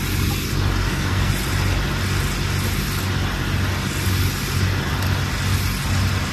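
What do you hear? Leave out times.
Low, steady hum of a distant motorboat engine.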